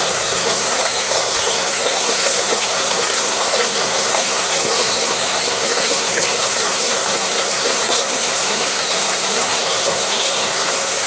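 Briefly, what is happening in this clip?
Steady rushing and trickling of stream water.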